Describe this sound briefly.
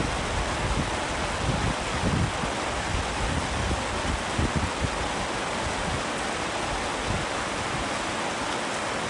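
Heavy rain falling, an even steady hiss.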